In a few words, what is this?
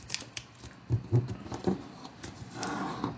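paper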